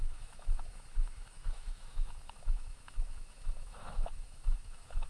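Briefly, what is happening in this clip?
Wind buffeting the microphone at sea: low, uneven rumbling gusts, with a few faint clicks.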